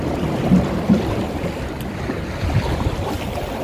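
Sea water washing against a rocky shore, a steady wash with two short low thumps about a second in.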